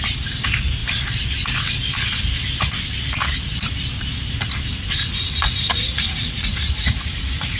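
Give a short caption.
Wooden digging pole jabbing into wet, muddy soil.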